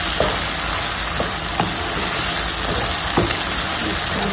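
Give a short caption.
Chopped onions with cumin seeds sizzling in ghee and oil in a non-stick frying pan, a steady hiss broken by scattered short clicks as a wooden spatula stirs and taps the pan.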